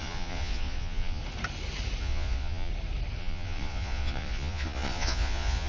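Steady low wind noise on the microphone over open river ambience. About four and a half seconds in come a few knocks and splashes as a cow steps down a bamboo ramp into shallow water.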